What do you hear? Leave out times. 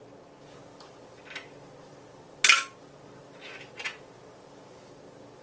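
Wrench work on the sawmill engine's mounting bolts.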